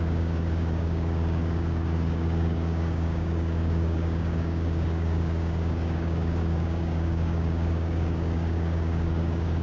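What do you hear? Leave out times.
Cessna 172's piston engine and propeller droning steadily in flight: a low, even hum with a steady hiss over it.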